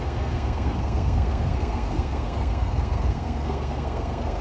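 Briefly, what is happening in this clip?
Boat engine running steadily on board: a constant low rumble with an even hiss over it.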